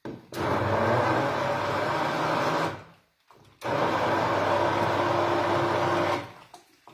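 Electric blender puréeing artichokes into a cream, running steadily for about two and a half seconds, stopping briefly, then running again for about as long, and starting up once more at the very end.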